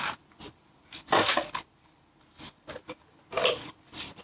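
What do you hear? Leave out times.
Plastic toiletry bottles and containers being handled and set back into a storage bin, in irregular rustling and clattering bursts with a few sharp knocks and short quiet gaps between.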